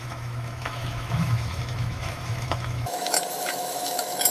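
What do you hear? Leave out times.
Slices of jalapeño SPAM sizzling in a cast-iron skillet on low heat, with a few sharp clicks of a fork against the pan as the slices are turned over.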